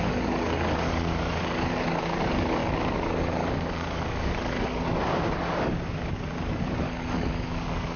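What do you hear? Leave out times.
Helicopter flying overhead.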